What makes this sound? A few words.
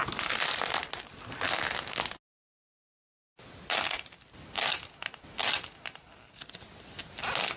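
doughnut tearing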